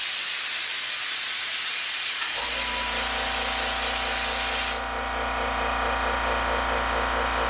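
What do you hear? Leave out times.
Compressed air from a Northstar 8-gallon air compressor blowing out through an air gun.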